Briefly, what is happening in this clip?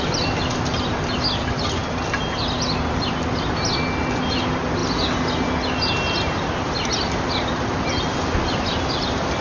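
Small birds chirping in short, repeated calls over a steady wash of breeze.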